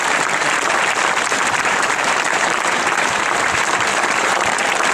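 Large crowd applauding steadily, many hands clapping at once.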